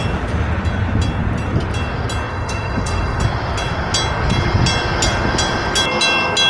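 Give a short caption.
Railroad grade-crossing warning bell ringing in fast, even dings with the gates down, signalling an approaching train.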